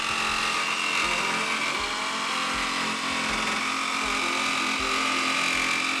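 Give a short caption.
Cordless jigsaw running steadily as it cuts through a plywood panel, a continuous motor whine with blade chatter.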